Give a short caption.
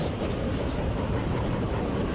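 Freight wagons of a steam-hauled train rolling past, a steady rumble and clatter of wheels on the rails.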